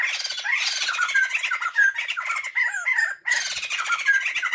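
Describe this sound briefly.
A male and female white-crested laughingthrush calling loudly together in their rowdy laughing chorus: fast chattering notes over a held ringing note.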